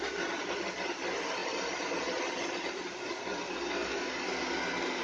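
Chaoba handheld hair dryer running on its cool-air setting: a steady rush of blown air with a faint motor whine underneath.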